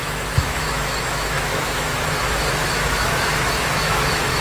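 Steady hiss and low hum from an open public-address system waiting for the reciter, with a faint high chirp repeating about three times a second. There is a small click about half a second in.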